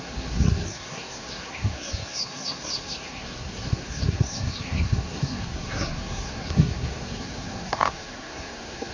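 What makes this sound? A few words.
elephant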